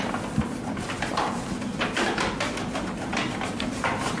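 Hands pressing and spreading pizza dough in a metal baking tray, with a string of light taps and knocks on the tray.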